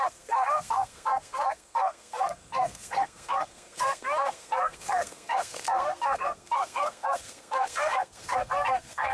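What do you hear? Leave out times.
Beagles baying on a rabbit's track.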